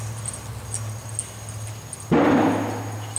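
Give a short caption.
A saddled horse walking on arena dirt: soft hoof falls and light clicks over a steady low hum.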